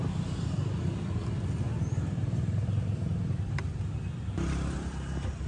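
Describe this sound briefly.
Low, steady engine rumble of road traffic.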